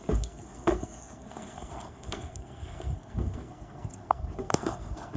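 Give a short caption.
Footsteps crunching through snow.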